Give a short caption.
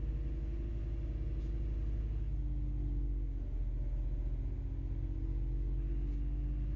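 MAZ-203 city bus engine heard from inside the cabin, its note rising as the bus pulls away from a stop and gathers speed, with several steps in pitch along the way.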